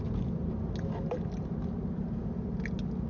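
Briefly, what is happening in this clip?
Steady engine and road drone in the cabin of a moving car.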